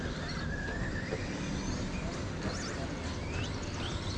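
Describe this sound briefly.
Electric 2wd RC stadium trucks racing, their motors whining and sliding up and down in pitch as they accelerate and slow around the track, over a steady outdoor noise.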